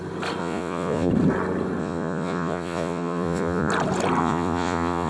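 Old Town Saranac 146 canoe under way on calm water, with water sounds along the hull and a few knocks, the loudest a low thump about half a second in, over a steady low engine hum.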